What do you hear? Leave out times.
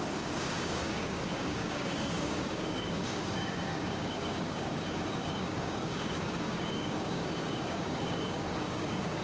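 Truck diesel engines running and pulling up a ramp inside a ferry's enclosed car deck, over a loud, steady machinery din with a constant high whine. The engine pitch rises and falls slowly as the trucks move.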